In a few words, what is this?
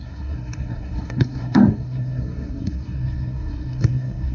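soccer ball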